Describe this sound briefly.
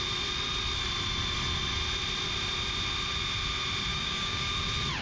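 FPV quadcopter's brushless motors and propellers whining at a steady high pitch, with wind noise rushing over the onboard camera.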